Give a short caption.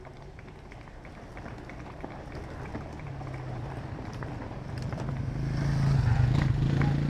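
Mountain bikes passing on a dirt and gravel singletrack: knobby tyres rolling, with short clicks from the bikes.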